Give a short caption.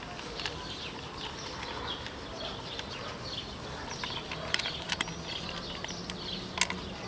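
Kittens eating dry cat food, a quiet run of small, sharp crunches and clicks scattered throughout.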